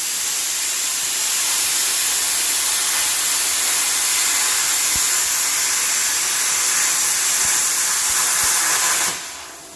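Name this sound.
cut-off tool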